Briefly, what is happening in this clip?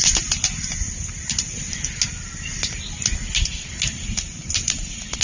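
Whole cumin seeds sputtering in hot oil: irregular sharp pops and crackles over a steady sizzle.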